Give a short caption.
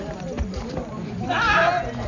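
Voices on the original location recording: a man talking and giving instructions, which the recogniser did not catch as words.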